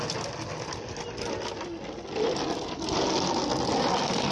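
Hard plastic wheels of a toddler's ride-on toy rattling as they roll over rough concrete, louder from about three seconds in.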